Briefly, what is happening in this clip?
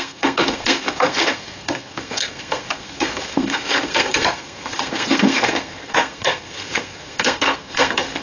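Irregular clicks, taps and rustling as rubber edge trim is pushed onto the rim of a plastic stormtrooper helmet, the hard plastic shell knocking and creaking as it is handled.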